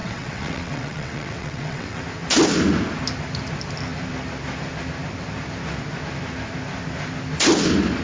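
Two 9mm pistol shots from a Beretta 92FS, about five seconds apart (roughly two and a half and seven and a half seconds in), each with a short echo in an indoor range. A few faint clicks follow each shot.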